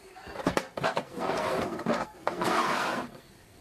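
Handling noise as a thermal imager and its hard plastic carrying case are moved about on a work surface: a few clicks and knocks, then two stretches of scraping and rustling, each about a second long.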